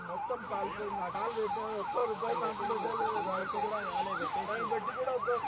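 Emergency vehicle siren on a fast yelp, its pitch sweeping up and down about two and a half times a second, loud over the voices of a crowd.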